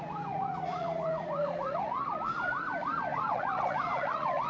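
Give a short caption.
Police car sirens, several overlapping: long wails that rise and fall slowly.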